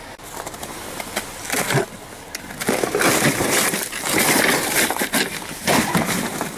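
An office chair being handled and pulled about in snow: irregular rustling, scraping and knocks of its plastic and metal parts, in bursts about two seconds in, from three to five seconds, and again around six seconds.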